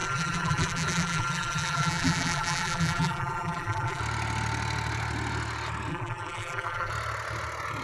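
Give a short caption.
Massey Ferguson tractor's diesel engine running under load while it pulls a rotavator through the soil.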